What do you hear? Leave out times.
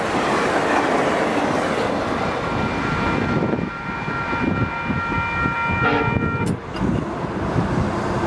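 VIA Rail P42DC locomotive's multi-tone air horn sounding as it passes at speed.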